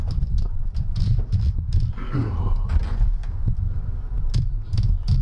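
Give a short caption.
A glass-fronted display cabinet being opened and rummaged: scattered short clicks and knocks as items inside are shifted and a medal case is lifted out, over a steady low rumble.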